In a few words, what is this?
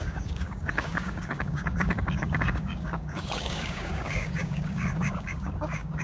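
duck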